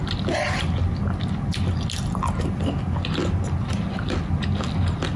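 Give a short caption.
Close-miked chewing and mouth sounds of a person eating mapo tofu with rice.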